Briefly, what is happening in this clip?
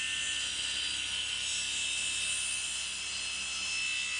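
Table saw running with a steady high whine.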